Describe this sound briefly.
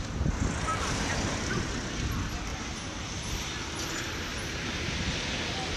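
Road traffic noise: a steady wash of passing cars and a small truck, swelling as vehicles go by.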